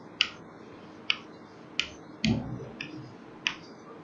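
Chalk clicking and tapping against a blackboard while letters are written: about seven short, sharp ticks at uneven intervals, with a brief soft low sound about two and a half seconds in.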